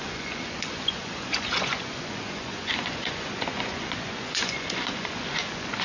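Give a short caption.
Plastic drink bottle crackling and clicking as it is gripped and handled, a string of light, irregularly spaced clicks.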